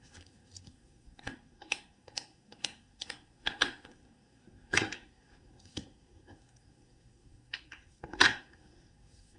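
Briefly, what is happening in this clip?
Toy play food and a toy wooden knife handled on a small wooden cutting board: a string of light clicks and taps.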